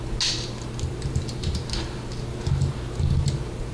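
Typing on a computer keyboard: scattered, irregular keystrokes over a steady low hum.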